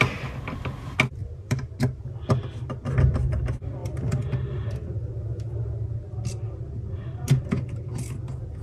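Scattered small clicks and taps of a screwdriver turning screws through a metal pillow-block bearing mount into a wooden block, irregular and light.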